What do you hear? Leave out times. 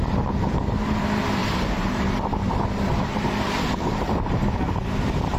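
Boat engine running steadily under way, with strong wind buffeting the microphone.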